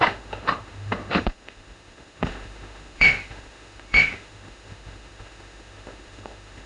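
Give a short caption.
Sharp knocks and clacks on an old film soundtrack.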